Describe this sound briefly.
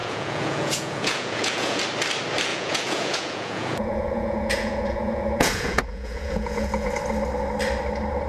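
Rapid, irregular crackle of gunfire over a dense background roar.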